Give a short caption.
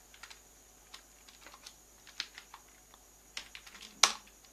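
Computer keyboard typing: irregular key clicks.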